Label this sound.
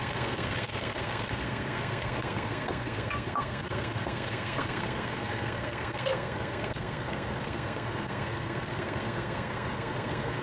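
frying food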